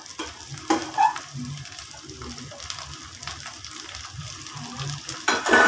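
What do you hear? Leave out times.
Sliced okra being tipped into a kadai of hot oil with onions and garlic and stirred with a spatula: scrapes and clinks against the pan over the sizzle of frying.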